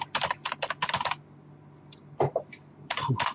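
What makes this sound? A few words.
keyboard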